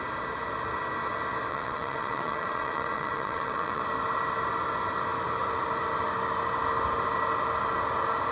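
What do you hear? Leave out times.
Case IH Magnum 380 Rowtrac tractor's diesel engine running as the tractor drives slowly past, growing steadily louder as it approaches, with a steady high whine over the engine sound.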